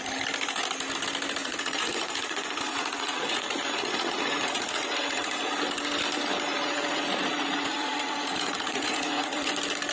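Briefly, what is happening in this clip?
Electric mixer beating chocolate cake batter in a stainless steel bowl: a steady motor hum with a fast metallic rattle.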